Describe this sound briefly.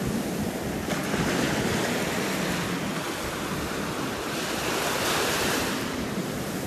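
Sea surf on a sandy beach: waves breaking and washing up over the sand as a steady rush. The rush swells louder several times as each wave runs in.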